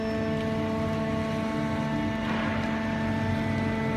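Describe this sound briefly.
Automatic horizontal hydraulic waste paper baler running, its hydraulic power unit giving a steady multi-tone hum.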